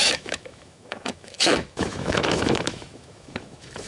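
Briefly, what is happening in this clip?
Plastic sheeting rustling and crinkling as it is pulled over the greenhouse hoops.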